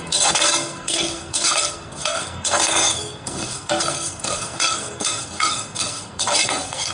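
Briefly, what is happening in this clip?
Slotted metal spatula stirring and scraping coriander seeds as they dry-roast on low heat in an iron kadhai.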